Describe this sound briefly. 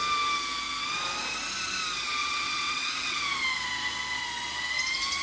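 Electric rotary polisher running with a foam pad on a freshly painted car bumper: a steady motor whine whose pitch keeps wavering up and down.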